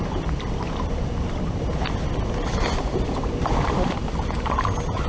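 Steady low rumble and water noise around a boat slow trolling. A few light clicks and knocks come from the long crappie poles and gear being handled, about one and a half, three and a half and four and a half seconds in.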